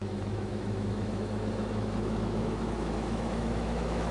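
Mack semi truck's diesel engine running steadily close by as the truck passes on a gravel road.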